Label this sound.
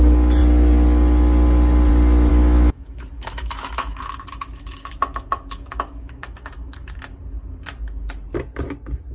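coffee machine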